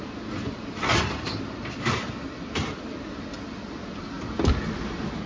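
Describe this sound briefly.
An oven rack with a glass baking dish slid back in with a few metal knocks.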